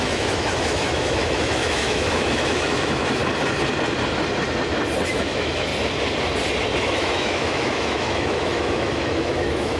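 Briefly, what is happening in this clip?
Cars of a CSX military freight train rolling steadily past, with continuous wheel-on-rail noise.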